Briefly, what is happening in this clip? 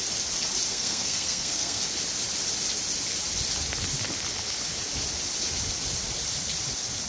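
Heavy rain pouring steadily in a severe thunderstorm, with an uneven low rumble of wind gusts underneath.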